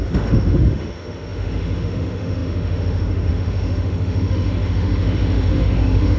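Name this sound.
freight train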